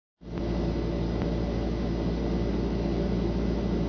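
Bass combo amplifier switched on and idle, giving a steady low electrical hum with hiss, with a couple of faint clicks as its controls are handled.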